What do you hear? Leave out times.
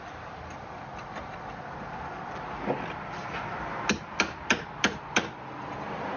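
Sharp metal-on-metal hammer taps on a steel punch, driving a pin out of a small rusty steel trap clamped in a vise. There is a single tap.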